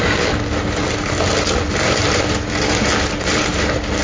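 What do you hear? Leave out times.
Fingers rustling, scratching and crinkling artificial flowers' fabric petals and stiff plastic grass stems close to the microphone, with many sharp little clicks.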